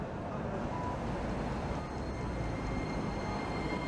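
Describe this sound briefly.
Street traffic dominated by Hiroden electric trams.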